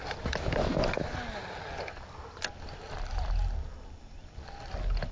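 A baitcasting rod and reel being handled from a kayak: a few sharp clicks, over a low rumble.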